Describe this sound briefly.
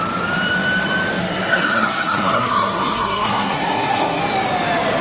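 Siren wailing: it climbs quickly to a high pitch, holds briefly.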